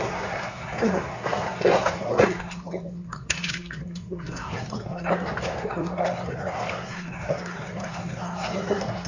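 Small sea waves lapping and sloshing against shoreline rocks, with scattered splashes and drips.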